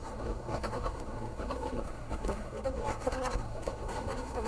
Sound effects > Objects / House appliances
OBJWrite-Blue Snowball Microphone Retractable Pen, Writing Nicholas Judy TDC
A retractable pen writing.
write, foley, Blue-brand, Blue-Snowball, retractable-pen